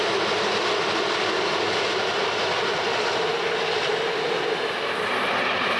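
Diesel trains heard from a distance: a steady rumble as a diesel railcar runs away. Near the end a faint steady hum comes in as a Brejlovec diesel locomotive approaches.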